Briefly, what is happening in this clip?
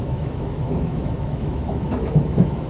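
Siemens C651 MRT train running between stations, heard from inside.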